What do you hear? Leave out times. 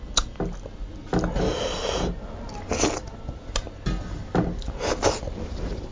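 Fingers wiping and scraping the last food from a steel plate.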